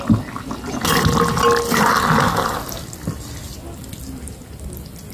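A black wok of liquid fish-and-cauliflower curry set down with a couple of knocks, then a flat metal spatula stirring through the curry with wet sloshing and clinks against the pan for about two seconds before it quietens.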